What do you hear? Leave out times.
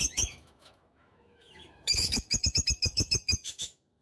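Caged lovebirds chirping and screeching in short, shrill bouts of rapid calls.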